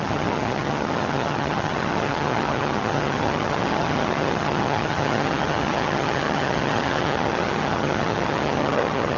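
Steady rushing background noise, even throughout, with no distinct clicks or knocks.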